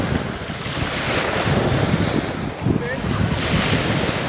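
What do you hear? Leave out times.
Jet ski engine running over the sea.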